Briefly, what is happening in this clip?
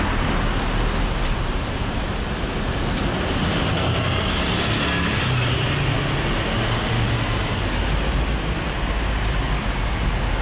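Steady rumble of a kick scooter's wheels rolling over paving slabs, mixed with city traffic noise.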